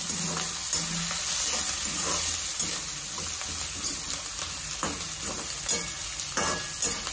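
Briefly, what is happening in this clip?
Tempering for curd rice (mustard seeds, green chillies, ginger, cashews and curry leaves) sizzling in hot oil in a steel wok.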